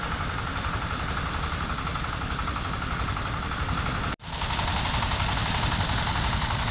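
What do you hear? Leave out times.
Engine of a rice threshing machine running steadily, a constant low rumble with a steady whine, while short high chirps sound over it now and then.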